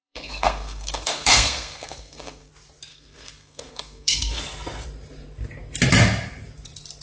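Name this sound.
kitchenware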